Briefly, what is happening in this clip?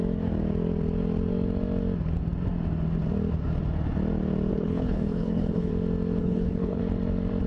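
2005 Honda CRF250R's single-cylinder four-stroke engine running while the dirt bike rides a dirt trail, its pitch stepping up and down with throttle and gear changes.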